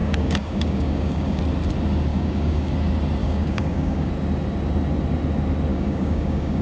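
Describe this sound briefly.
Airliner cabin noise heard from a window seat: a steady low drone and hum of the aircraft's engines and air systems.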